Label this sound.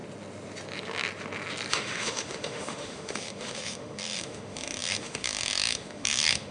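glove rustle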